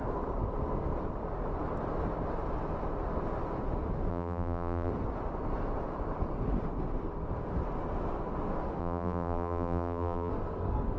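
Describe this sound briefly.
Steady road noise from riding a Yamaha motor scooter: wind rushing over the microphone, with the engine and tyres underneath and a faint steady whine.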